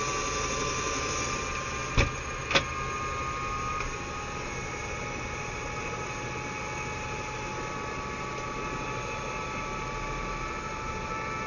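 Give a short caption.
Helicopter engine and rotor heard from inside the cabin: a steady low drone with a whine that slowly rises in pitch.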